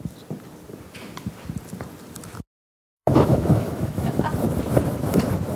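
Microphone handling noise: faint scattered knocks, then the sound cuts out completely for about half a second. When it returns, a louder stretch of dense rumbling, rustling and knocking runs on, as a handheld microphone is taken up for an audience question.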